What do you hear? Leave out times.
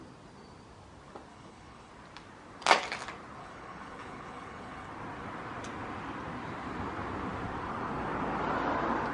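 A road vehicle passing.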